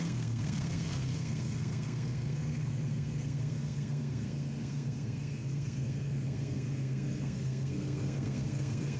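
A steady low mechanical hum with a hiss above it, like a running motor.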